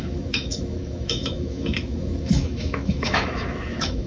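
Scattered faint clicks and taps of small steel pistol parts and a punch being handled against the frame, as the sear and disconnector are worked into place and their pin holes lined up. A low steady hum runs underneath.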